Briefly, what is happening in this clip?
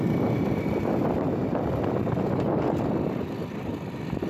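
A small vehicle engine running steadily at speed as it moves, with wind rushing over the microphone.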